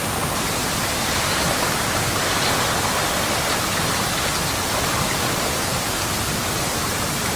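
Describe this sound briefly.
Steady, even hiss of outdoor background noise with no distinct events, likely a mix of wind, distant sea and microphone noise.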